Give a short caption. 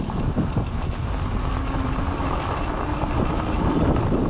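Bicycle rolling over a rough gravel and dirt path: a loud, steady rumble and rattle of tyres and frame. A faint hum comes and goes a few times.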